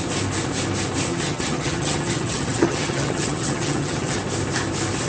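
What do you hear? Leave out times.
Hands massaging a bare leg: faint rubbing of palms on skin.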